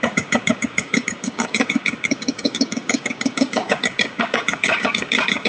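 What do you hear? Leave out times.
An egg being whisked with a fork in a bowl: the fork clicks rapidly and steadily against the bowl.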